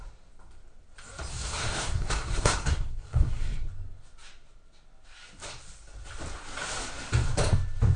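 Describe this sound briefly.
Cardboard box and foam packing rustling and scraping in irregular spells while a heavy steel three-ton low-profile floor jack is worked out of its box, with dull thumps and knocks as the jack is shifted and set down.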